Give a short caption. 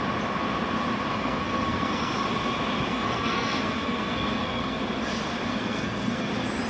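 Muni Breda articulated light rail vehicle running slowly along street track toward and onto a curve, a steady rolling rumble.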